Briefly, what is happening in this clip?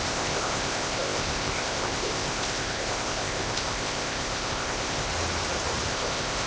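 Rain falling steadily: an even hiss with no tones, and a few faint drips or ticks.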